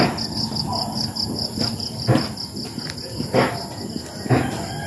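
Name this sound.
rooster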